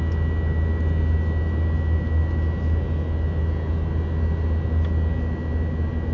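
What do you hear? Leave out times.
Steady cabin noise of a jet airliner in flight, heard inside the cabin: a loud, deep drone of engines and airflow.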